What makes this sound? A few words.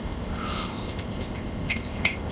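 sipping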